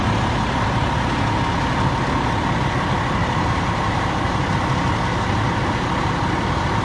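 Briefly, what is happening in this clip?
Hydraulically driven Atlas Copco air compressor running loud and steady over the truck's idling DT530E diesel.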